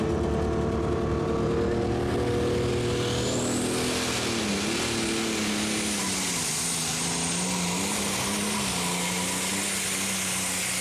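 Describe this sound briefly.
Turbocharged diesel engines of super pro stock pulling tractors running flat out under load while dragging a weight-transfer sled. A high whistle rides over the engine note as it dips and rises.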